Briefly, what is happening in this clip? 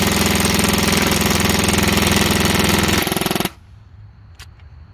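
G&G Cobalt Kinetics airsoft electric rifle firing full-auto: a rapid mechanical rattle in one long sustained burst.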